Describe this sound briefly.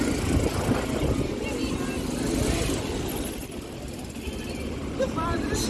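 Busy city street ambience: many people's voices talking at once over the low rumble of passing traffic.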